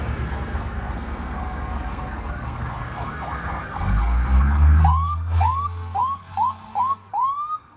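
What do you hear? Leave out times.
Emergency-vehicle sirens in a parade.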